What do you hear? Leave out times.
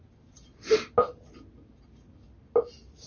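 A carving axe's edge being stropped on a leather strop: short rubbing strokes in uneven runs.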